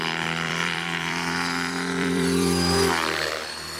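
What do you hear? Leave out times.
Radio-controlled model helicopter in flight: a continuous engine-and-rotor drone whose pitch rises and falls as it manoeuvres, dipping briefly in level a few times.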